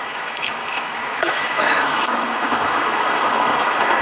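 A single sharp metal-on-metal clank about one and a half seconds in, as a strong fishing magnet is worked off a rusty iron lamp fitting, with a few lighter clicks just before it. A steady rushing noise fills the background after it.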